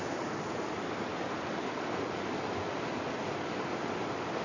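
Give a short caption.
Waterfall and rapids rushing over rock: a loud, steady roar of falling and churning water.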